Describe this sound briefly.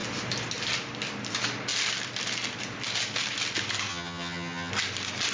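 Packaging crinkling and rustling in irregular crackles as parts are handled and unwrapped from a box.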